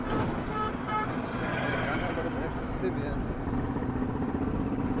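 Wind and road noise rushing past while riding in an open-sided electric rickshaw in traffic, with a few short, high horn beeps about a second in.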